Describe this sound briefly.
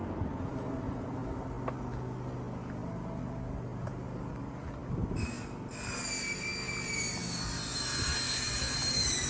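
Road traffic noise: a steady vehicle engine hum.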